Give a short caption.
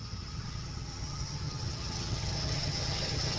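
A freight train rolls past with a loud, low rumble.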